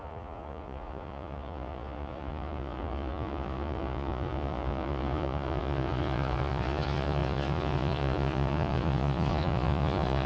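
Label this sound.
diesel train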